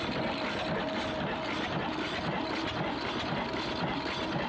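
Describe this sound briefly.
Old black slow-speed diesel engine of the Ruston type running steadily.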